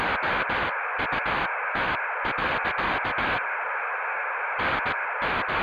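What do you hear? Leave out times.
Loud, harsh static: a steady hiss with rapid, irregular crackling pulses cutting through it in stuttering clusters, with a few brief lulls where only the hiss remains.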